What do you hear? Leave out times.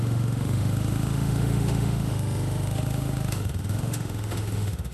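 Polaris 500 4x4 ATV engine running under throttle as the quad climbs aluminium loading ramps into a pickup bed.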